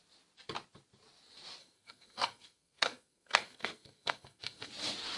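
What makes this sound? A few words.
handling noise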